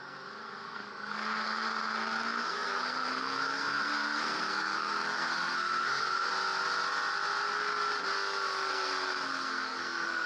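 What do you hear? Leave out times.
Ford Galaxie 427 V8 race engine heard from inside the cabin under racing load.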